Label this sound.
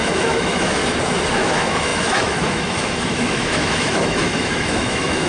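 freight train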